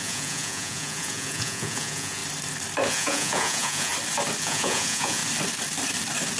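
Chopped onion, carrot, chilli and tomato sizzling in oil in a saucepan. About three seconds in, a spatula starts stirring them, giving many short scraping strokes over a louder sizzle.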